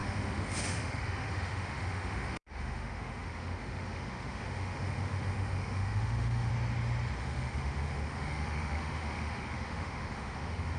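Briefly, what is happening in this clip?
Steady traffic on a wet highway: tyres hissing on the rain-soaked road over the low hum of many engines.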